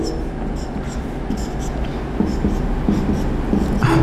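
Marker pen writing on a whiteboard: a run of short strokes as arrows and figures are drawn.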